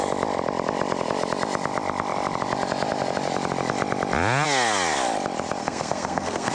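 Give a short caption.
Gas chainsaw running, revved up and let back down several times.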